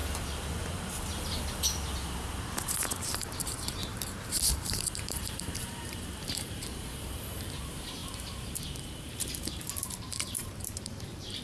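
Scattered light clicks and taps of a charger cable and plastic parts being handled and routed along a motorcycle's frame, with the loudest knock about four seconds in.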